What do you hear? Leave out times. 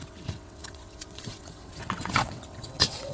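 Steady mechanical hum under scattered sharp slaps and knocks as the wet cast net and the fish caught in it hit the plastic-covered boat deck.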